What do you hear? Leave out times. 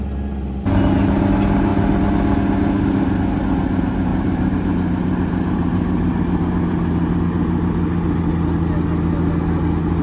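Heavy diesel machinery engine running at a steady speed with an even hum.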